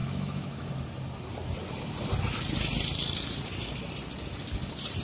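Coach bus driving past, its diesel engine humming steadily as it goes by, with short bursts of hiss about two and a half seconds in and again near the end.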